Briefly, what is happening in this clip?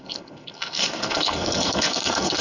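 A flock of blackbirds feeding at a tube seed feeder.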